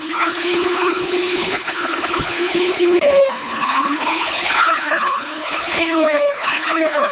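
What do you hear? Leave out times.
Plunge router running and cutting through plywood, its high motor whine wavering up and down in pitch as the bit takes and sheds load.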